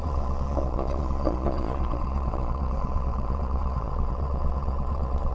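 Motorcycle engine running steadily with a low rumble.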